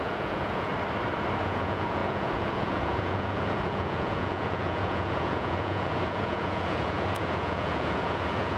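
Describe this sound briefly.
A diesel locomotive, of the red-and-grey JR Freight DF200 type, hauling a passenger train slowly past along a station track.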